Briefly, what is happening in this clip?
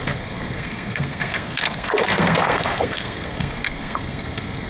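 A small hooked bass splashing at the surface beside the boat.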